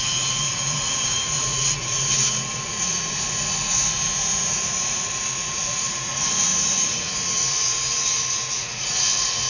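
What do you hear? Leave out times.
Wood lathe running while a hand-held turning tool cuts a spinning ebony handle blank, a bright scraping over a steady motor whine.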